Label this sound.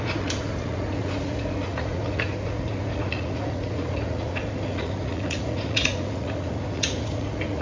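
fork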